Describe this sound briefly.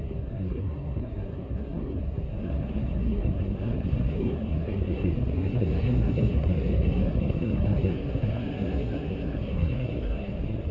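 Wind buffeting the microphone of a camera carried on a moving bicycle, a steady low rumble mixed with tyre noise from the paved path.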